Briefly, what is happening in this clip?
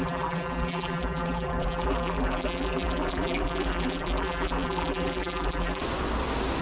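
Water running steadily in a strong, even rush, as from a sprayer during a dog's bath, with a faint low hum underneath.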